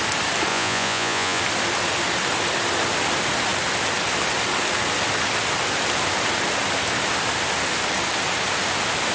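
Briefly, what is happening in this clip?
Steady rain falling at night, an even hiss with no breaks.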